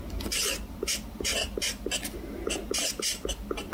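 Felt-tip marker writing on a notebook page: a string of short, faint strokes and scratches as a word is written out, starting about half a second in.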